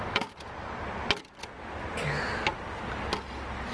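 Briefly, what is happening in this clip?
Small snow shovel scraping and scuffing over wet asphalt and slush, with scattered knocks of the blade on the pavement.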